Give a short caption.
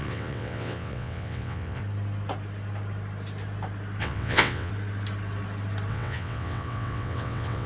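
Steady low hum of a sailing yacht's onboard machinery heard inside the cabin.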